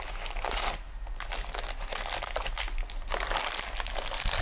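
Clear plastic bag crinkling as a lump of terra cotta air-dry clay is dug out of it, with a soft low bump near the end.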